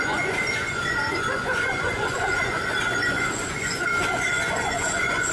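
Sleigh bells on a two-horse team's harness jingling continuously as the horses pull a sleigh through snow.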